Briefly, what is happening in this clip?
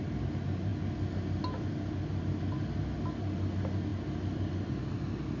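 A wooden spoon stirring chicken, potato and carrot chunks as they simmer in sauce in a pot, with a few sharp knocks of the spoon against the pot. A steady low hum runs underneath.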